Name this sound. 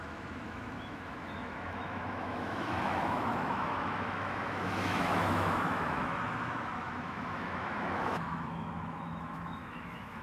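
car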